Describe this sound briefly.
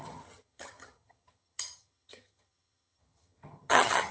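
Hard puffs of breath blown into a small rubber balloon that stays nearly uninflated: a few short puffs.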